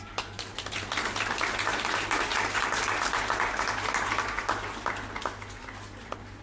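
Audience applauding, swelling over the first couple of seconds and dying away about five seconds in.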